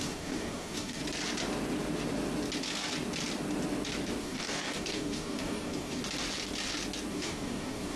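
A plastic Rubik's cube being turned by hand: irregular runs of rattling clicks from quick twists of its layers, about one burst every second or so.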